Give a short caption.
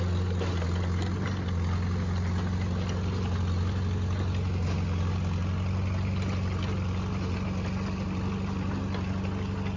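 Heavy diesel engine of earthmoving machinery running steadily, stepping up in pitch and loudness a few times as it takes load. A couple of short knocks sound over it.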